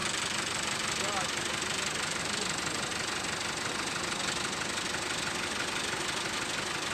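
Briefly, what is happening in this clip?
Fiat 640 tractor's diesel engine running steadily while the tractor is loaded onto a truck bed.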